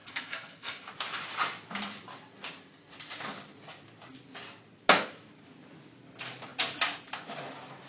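Irregular metal clicks and rattles as a fluorescent troffer's parabolic louver is taken off and handled, with one sharp knock about five seconds in.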